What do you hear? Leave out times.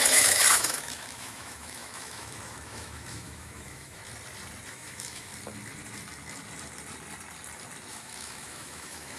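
Battery-powered toy train running on plastic track, a steady mechanical whirring and rattling.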